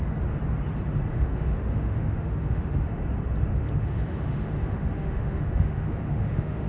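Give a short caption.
Steady low outdoor rumble, with a faint thin hum above it.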